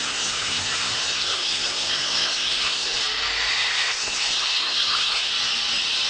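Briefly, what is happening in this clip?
Handheld angle grinder grinding a steel railing post, a steady loud grinding that shifts in tone a few times as the disc bears on the metal.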